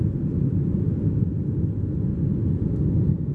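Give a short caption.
Steady cabin roar of an Airbus A321 in flight, heard from a window seat over the wing: engine and airflow noise, deep and unchanging.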